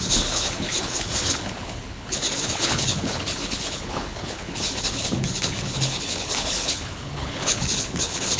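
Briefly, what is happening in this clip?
Marker and pen writing on paper.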